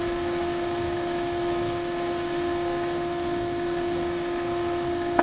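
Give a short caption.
Steady electrical hum with a faint hiss.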